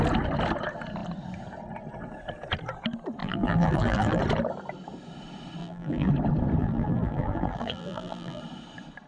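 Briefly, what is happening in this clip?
Scuba regulator breathing heard underwater.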